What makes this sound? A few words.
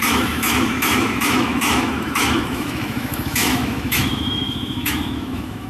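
hammer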